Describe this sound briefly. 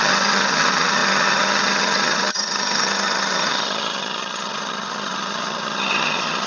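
Magimix Cook Expert food processor motor running steadily with the mini bowl, blending egg yolk, mustard and oil into mayonnaise.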